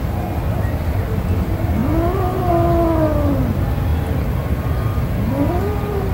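A cat giving two long, drawn-out yowls, each rising and then falling in pitch, the first about one and a half seconds in and the second a few seconds later.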